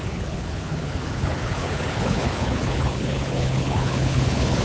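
Sea waves breaking and washing over the shore, a steady rush of surf that grows a little louder in the first couple of seconds, over a low steady hum.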